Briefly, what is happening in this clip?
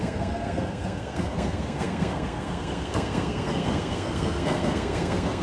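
Keikyu New 1000 series electric train pulling out of the station.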